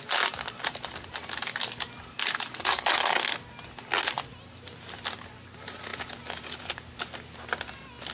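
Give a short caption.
Foil trading-card booster packs crinkling in the hands as they are handled and torn open, with a few louder, sharper crackles scattered among the quieter rustling.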